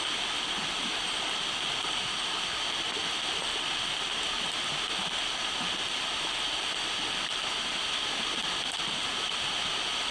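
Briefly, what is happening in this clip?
Steady night-time chorus of insects, a dense, unchanging buzz with several high pitches held together. A few sharp clicks sound over it.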